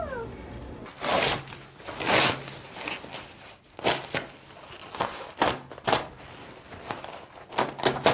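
White protective wrapping being pulled off a canvas and crumpled by hand, crinkling and rustling in a run of short bursts that begins about a second in.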